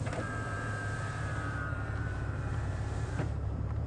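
The motorised navigation screen of a 2005 Honda Odyssey whirring for about three seconds as it tilts back up over the in-dash six-disc CD changer, with a click as it starts and a faint click as it stops.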